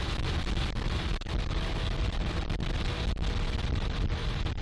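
Porsche 997.1 GT3 at about 90 mph, heard from inside the car: a loud, steady low rumble of its 3.6-litre flat-six engine and the road, with heavy wind noise buffeting the microphone.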